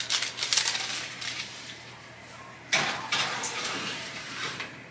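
Metal baking tray and oven rack clattering and scraping as a tray of cookies goes into the oven, with one louder knock about three seconds in.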